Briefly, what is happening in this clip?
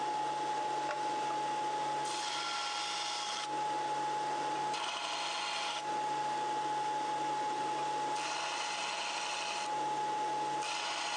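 Vertical belt sander running with a steady high whine.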